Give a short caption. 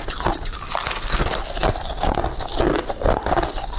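Crushed ice being bitten and chewed close to a clip-on microphone: a dense, continuous run of sharp crunches and crackles. A metal spoon scoops ice from a plastic tub now and then.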